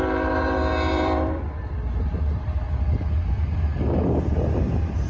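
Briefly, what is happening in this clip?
Freight train diesel locomotive horn.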